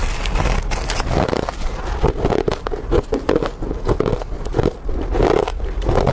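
Mouthful of crushed ice being chewed: many sharp crunches in quick succession.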